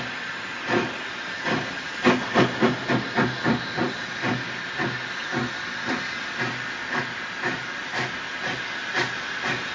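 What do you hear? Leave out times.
LNWR 'Coal Tank' 0-6-2T steam locomotive No. 1054 getting under way.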